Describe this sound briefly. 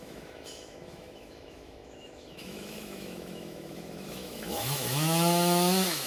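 Chainsaw cutting through a tree trunk.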